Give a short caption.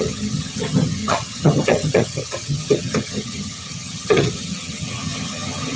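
Eating sounds at a table during a meal.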